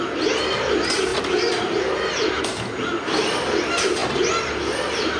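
Bag palletising line running, with a sharp clack about every second and a half over steady machine noise. Small birds chirp and a pigeon coos in the hall throughout.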